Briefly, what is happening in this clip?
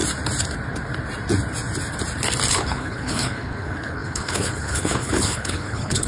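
Hands handling paper and plastic packaging: rustling, crinkling, small scrapes and clicks while stationery is worked with tape and tweezers.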